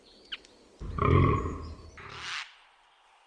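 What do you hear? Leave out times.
A run of outdoor nature sounds.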